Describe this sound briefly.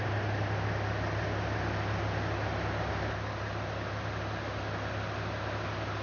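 Steady low drone of a Toyota Land Cruiser HZJ78 bush taxi's diesel engine running, with a constant hum under a wash of noise.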